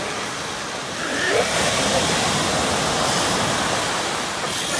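Ocean surf breaking and washing up the beach, swelling about one and a half seconds in and easing off near the end.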